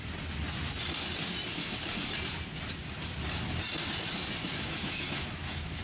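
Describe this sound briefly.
Covered hopper cars of a freight train rolling past, with a steady rumble and hiss of steel wheels on the rails.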